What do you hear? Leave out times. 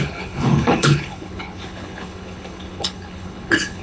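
Spoons and chopsticks clinking and tapping against ceramic bowls and a clay soup pot during a meal, in scattered irregular taps.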